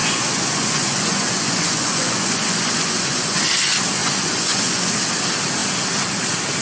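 Steady outdoor background noise, a low hum under an even hiss, with a short rustle about three and a half seconds in and a faint click just after.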